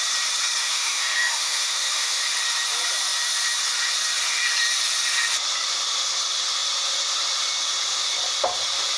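Vertical band sawmill blade cutting lengthwise through a log, a steady loud high-pitched hiss, its highest part easing a little past halfway. A single sharp knock about eight and a half seconds in.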